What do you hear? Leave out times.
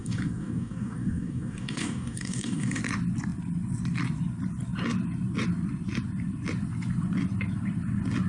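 A person biting into and chewing raw cucumber.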